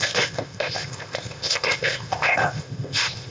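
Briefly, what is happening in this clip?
Hands handling and opening a cardboard hobby box of hockey cards: irregular light taps, scrapes and crinkles.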